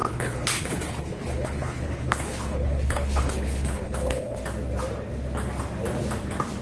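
Table tennis ball clicking back and forth off the paddles and the table during a rally, in a run of sharp, irregular clicks.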